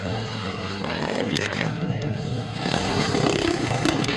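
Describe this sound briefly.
Motocross dirt-bike engines revving hard, with more than one bike at once, the pitch climbing and dropping as the riders open and close the throttle.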